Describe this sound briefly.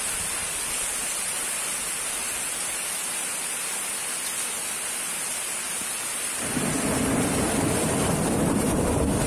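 Thunder.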